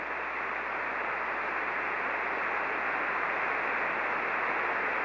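Shortwave receiver hiss on the 75-meter amateur band between single-sideband transmissions: steady band noise with no voice, heard through the radio's speaker, growing slightly louder over the few seconds.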